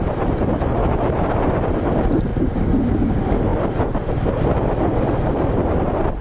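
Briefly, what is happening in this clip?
Wind rushing across the microphone during a motorcycle ride, over the motorcycle's running engine and road noise: a loud, steady rush.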